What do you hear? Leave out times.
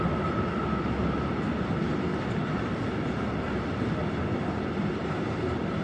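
Freight train rolling past, a steady rumble of the wagons on the rails.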